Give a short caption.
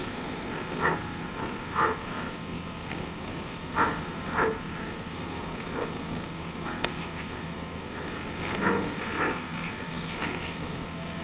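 Insects chirping in a steady, high, pulsing trill.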